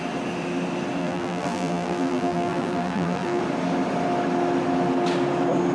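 Electric passenger train moving slowly past along a station platform, a steady hum of several tones over a low rumble, with one sharp click about five seconds in.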